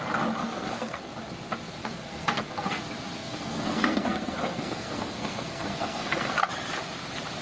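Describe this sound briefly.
JCB JS140 tracked excavator's diesel engine running under load as the steel bucket digs into and lifts broken stone, with rocks repeatedly clattering and knocking against each other and the bucket.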